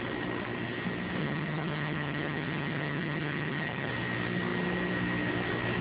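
Steady electrical hum with a constant hiss and a thin high whine: background noise of an old videotaped TV recording.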